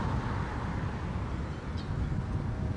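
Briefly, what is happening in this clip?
Nickel Plate Road 765 steam locomotive pulling out in the distance, a low steady rumble under wind noise on the microphone.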